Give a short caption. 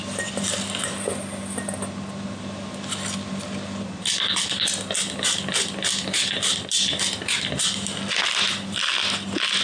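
Wooden pepper mill grinding black pepper.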